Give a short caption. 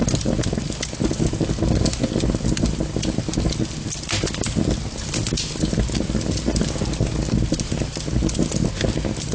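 Wood fire burning in a fireplace: a steady low rush of flames with frequent, irregular sharp crackles and pops from the burning logs. It starts abruptly.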